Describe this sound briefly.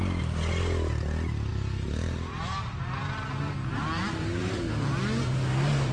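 Mini ATV engines revving as the quads race along the trail, pitch rising and falling with the throttle.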